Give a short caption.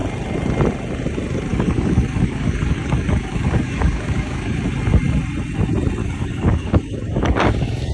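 Motorcycles running along a road, heard from a moving motorcycle.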